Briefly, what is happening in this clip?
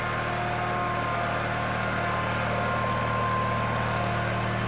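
Zero-turn riding mower's engine running steadily as the mower drives and turns, with a higher whine that comes and goes over the hum.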